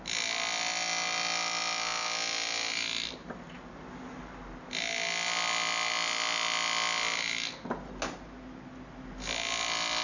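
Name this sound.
pneumatic graver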